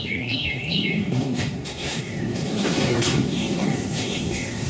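Hand-operated sheet-metal pan brake being worked, with metal clanks from the bending leaf and sheet a little over a second in and again around three seconds. Repeated short, high, falling chirps run through it as well.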